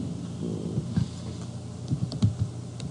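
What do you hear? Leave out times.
Typing on a computer keyboard.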